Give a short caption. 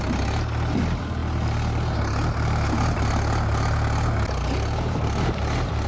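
Tractor diesel engine running steadily at an even pace.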